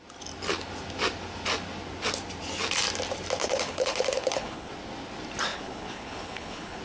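Short crunchy clicks about every half second, then a quick rattling run lasting about a second, as a cylindrical container is handled and tipped up to a man's mouth.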